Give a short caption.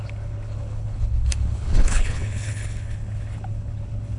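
Wind rumbling on the microphone under handling sounds from a cheap baitcasting reel as the lure is cast and retrieved.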